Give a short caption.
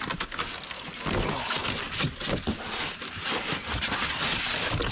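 Cardboard shipping box being cut and opened by hand: irregular scraping, rustling and crinkling of cardboard and flaps, with a few sharp knocks.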